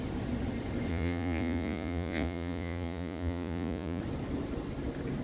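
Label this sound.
car engine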